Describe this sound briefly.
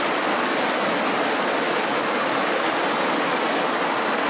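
Mountain stream rushing over rocks through a small white-water rapid: a steady, unbroken rush of water.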